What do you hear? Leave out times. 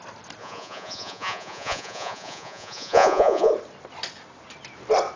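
A bullmastiff and a mastiff play-fighting, giving short barks.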